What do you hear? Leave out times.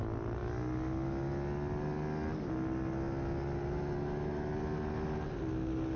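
ZS190-engined Honda CT70 mini bike's single-cylinder engine at full throttle. Its pitch climbs and drops back at several upshifts.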